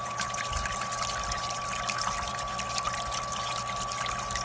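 Brewing liquid spraying from a spreader head onto the foamy surface of the mash, splashing steadily, with a thin steady whine underneath.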